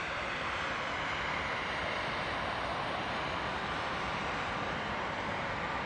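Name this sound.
jet engine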